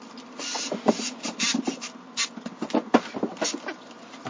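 Flat-pack particleboard furniture panels and their plastic fittings being handled during assembly: a run of sharp clicks and knocks, with a brief rustle just before a second in.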